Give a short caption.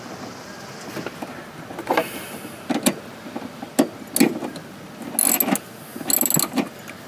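Socket ratchet wrench clicking in short runs as a fastener is driven back in, mixed with scattered clinks and knocks of the metal tool against the engine bay.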